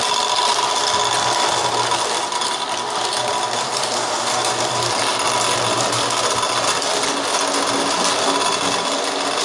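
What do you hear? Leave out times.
Lionel O gauge electric toy train running steadily on three-rail track: a continuous whir of the locomotive's motor and gearing mixed with the sound of its wheels on the metal rails.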